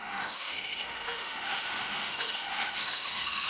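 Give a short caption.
A skew chisel cutting a long wooden handle spinning on a wood lathe.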